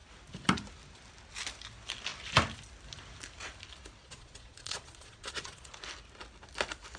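Conifer sprigs rustling and crackling as they are handled and pushed into a styrofoam base, in a few short, scattered bursts, the sharpest about a half and two and a half seconds in.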